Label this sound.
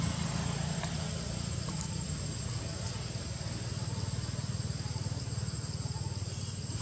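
insects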